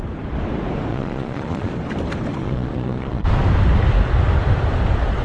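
Small waves washing up the sand, with wind on the microphone. About halfway through the sound steps up and gets louder and rougher.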